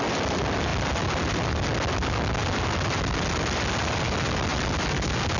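Wind buffeting the microphone at the open window of a moving train, over the train's running rumble: a loud, steady rush.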